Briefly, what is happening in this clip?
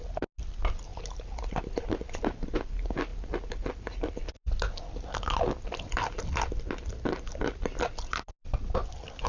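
Close-miked biting and chewing of a crumbly chalk lump coated in brown paste.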